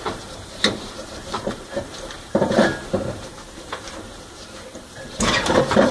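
Scattered small clicks and metallic clatter of a gloved hand handling the igniter wiring and sheet-metal parts inside a gas oven's burner compartment, busier and louder over the last two seconds.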